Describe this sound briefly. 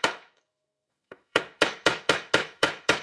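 Hammer striking a steel 1/4-inch driver extension used as a punch, driving a cartridge bearing out of a DT Swiss-style ratchet hub's freehub body. Sharp metal taps come in short runs.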